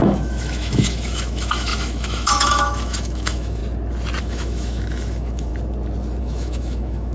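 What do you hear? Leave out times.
Gloved hands handling the metal housing and diaphragm parts of a disassembled marine mechanical fuel pump on a workbench.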